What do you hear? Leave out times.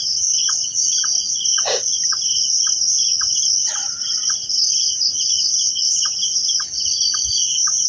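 Crickets trilling steadily in a continuous high chorus.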